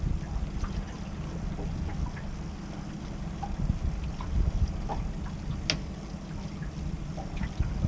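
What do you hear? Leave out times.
Wind rumbling on the microphone aboard a small fishing boat on choppy water.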